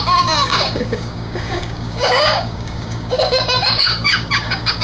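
A person laughing hard off camera, in repeated bursts of giggles and belly laughs, over a steady low hum.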